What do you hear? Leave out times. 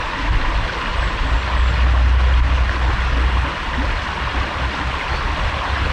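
Stream flowing and babbling in a steady, even rush of water.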